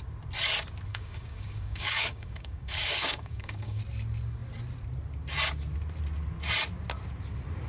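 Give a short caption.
Folding knife's steel blade shaving curls off a wooden stick to make a featherstick. First come many light scraping strokes.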